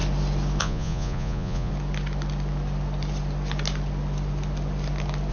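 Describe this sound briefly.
Paper being handled and folded by hand: scattered crisp rustles and ticks of creasing paper, over a steady low hum.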